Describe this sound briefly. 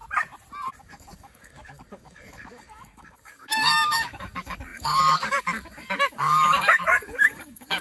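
Geese honking in several bouts.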